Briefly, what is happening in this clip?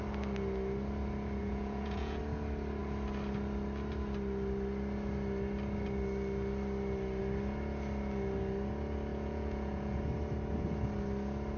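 2010 Jeep Patriot's engine held at steady high revs as the Jeep tries to drive through hard-packed snow, with brief wobbles in pitch.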